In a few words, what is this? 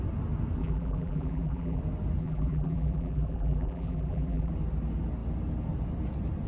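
bus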